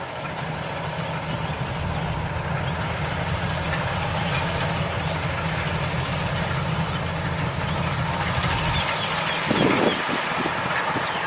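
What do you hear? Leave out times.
Rice combine harvester's engine running steadily with a low hum.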